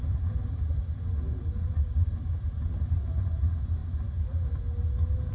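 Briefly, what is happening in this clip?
Wolves howling in long drawn-out calls that glide up and down.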